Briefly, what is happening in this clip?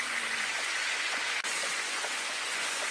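Pieces of pork rib deep-frying in hot oil in a large wok.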